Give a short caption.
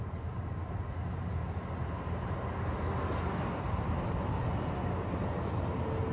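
Los Angeles Metro Blue Line light-rail train passing close by.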